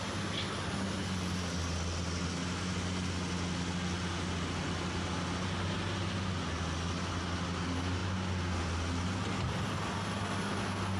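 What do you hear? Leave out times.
Caterpillar tracked excavator's diesel engine running steadily, swelling and easing in long stretches as it works, with a thin high whine that slowly rises and falls and a few faint knocks.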